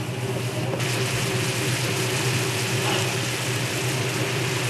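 Restaurant kitchen noise: a steady mechanical hum with a rattle, under the hiss of jerk shrimp and vegetables cooking in a stainless steel pan on a gas range. The hiss grows louder about a second in.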